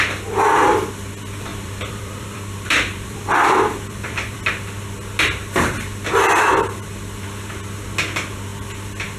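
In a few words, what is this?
breathing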